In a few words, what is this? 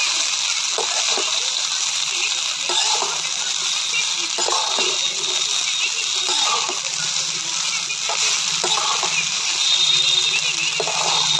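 frying pan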